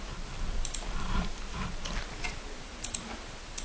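Several faint, scattered computer mouse clicks over a steady background hiss.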